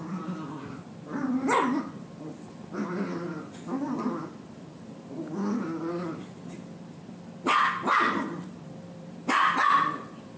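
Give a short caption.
A young Maltese growling in short bouts while spinning after its own tail.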